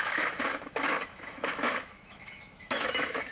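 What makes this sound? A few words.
tools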